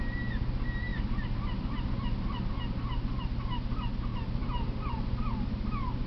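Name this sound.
bird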